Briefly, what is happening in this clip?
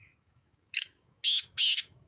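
Caged francolin (teetar) calling.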